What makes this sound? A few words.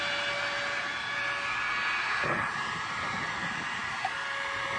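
rotary tool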